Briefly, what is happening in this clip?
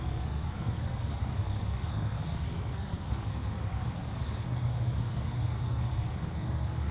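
Crickets chirping in a steady, unbroken high chorus, over a constant low rumble.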